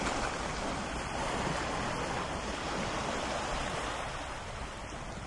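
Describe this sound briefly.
Ocean waves.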